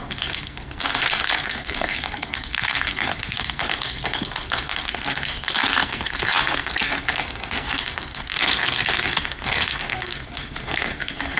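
Plastic cellophane wrapper of a Donruss baseball card cello pack crinkling and crackling as it is handled and opened, starting about half a second in.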